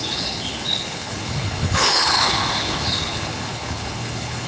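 A person's short, sharp breath out, a huff or snort, about two seconds in, over a low steady background.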